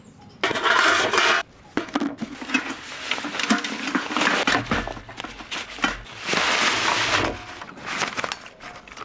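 Stainless steel camp pots clinking as they are nested together, then a nylon stuff sack rustling in bursts as the cookware is packed into it.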